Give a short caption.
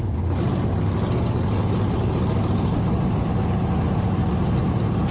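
Pro Mod drag car's V8 engine heard from inside the cockpit, idling loudly and steadily.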